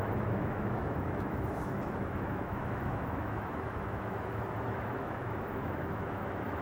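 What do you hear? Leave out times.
Boeing 777's twin GE90 turbofan engines at climb thrust: a steady, low, rumbling roar heard from behind as the airliner climbs away, slowly fading.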